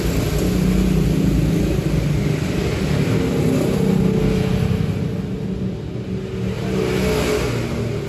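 Low rumble of a vehicle engine running, swelling a little about three and a half seconds in.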